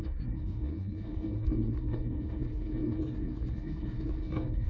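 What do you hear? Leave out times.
Enoshima Electric Railway (Enoden) train running, heard from aboard: a low rumble of wheels on the rails with a steady motor hum.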